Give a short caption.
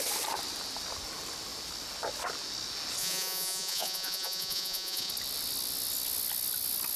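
Crickets trilling steadily in a high, even band, with rustling and knocks from handling through dry weeds and brush.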